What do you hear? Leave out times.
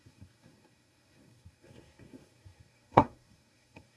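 Sharpening stones and a metal-rod stone holder handled on a countertop: a few hard knocks.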